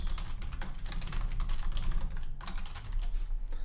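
Fast typing on a computer keyboard: many quick keystrokes in runs, typing out a street address, over a low steady hum.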